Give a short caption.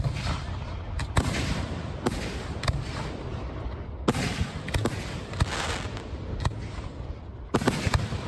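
Fireworks display: aerial shells bursting in a rapid run of sharp bangs.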